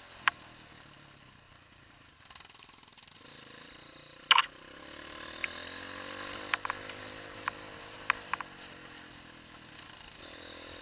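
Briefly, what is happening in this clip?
Dirt bike's single-cylinder four-stroke engine running along a rough trail, revs rising and falling with the throttle. Sharp knocks and rattles come from the bike jolting over ruts.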